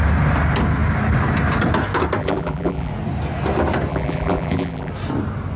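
Scattered clicks and knocks of gloved hands working in a car's trunk lid around the latch and wiring, handling plastic and metal parts, over a steady low hum.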